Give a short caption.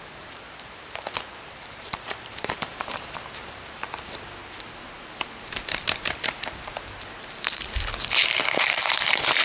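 Thin foil wrapper of a Kinder Surprise chocolate egg being peeled off by hand.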